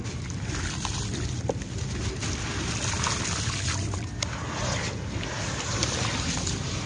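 Hands sloshing in a basin of muddy water, crumbling a soaked sand-cement chunk so gritty sand falls into the water and squishing the wet mass under the surface. A steady watery swishing with a few small gritty clicks.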